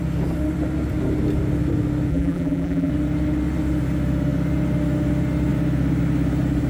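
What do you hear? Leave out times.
Hydraulic excavator's diesel engine running steadily under work, a continuous low drone with a strong steady hum.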